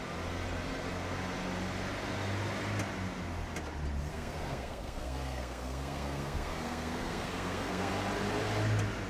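Renault R2067 Goelette truck's engine running as the truck drives off, its note shifting up and down, with a few light clicks.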